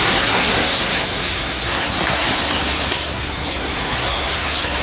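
Steady rumbling rush of a small boat under way, with water and wind noise and a few faint knocks.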